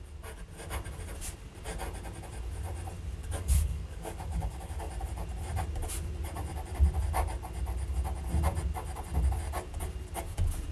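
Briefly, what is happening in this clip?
Fountain pen nib scratching across a Rhodia paper pad in quick, irregular strokes of cursive handwriting, over a low steady hum.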